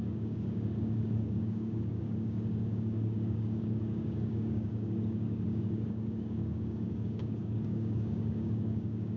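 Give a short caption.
Steady, loud mechanical hum at one constant low pitch, like a motor or fan running. A few faint clicks come through it now and then.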